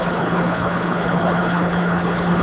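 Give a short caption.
Steady background hum and hiss of room noise, with no distinct events.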